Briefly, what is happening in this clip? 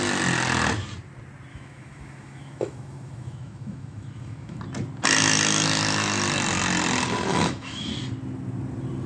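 Power drill driving screws into the wooden framing of a lean-to, in four spells.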